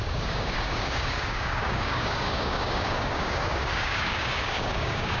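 Shallow waves washing in over wet beach pebbles, a steady hissing wash that swells about half a second in, over a low rumble of wind on the microphone.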